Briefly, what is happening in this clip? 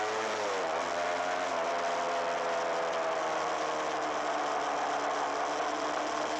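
Suzuki RMX250S 250cc two-stroke single-cylinder engine running while the bike is ridden.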